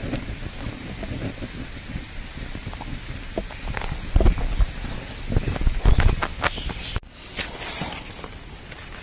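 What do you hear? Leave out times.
Steady high-pitched drone of forest insects.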